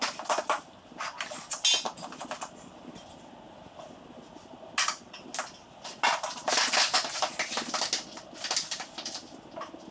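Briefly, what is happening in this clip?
Scattered sharp metal clinks and knocks from hand work on a tractor's steel rollover-protection frame.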